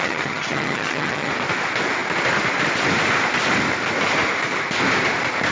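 A long string of firecrackers going off in a rapid, unbroken crackle of bangs.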